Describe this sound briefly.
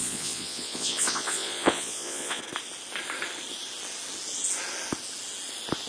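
Rattlesnake rattling its tail: a faint, continuous high buzz, the defensive warning of an agitated snake.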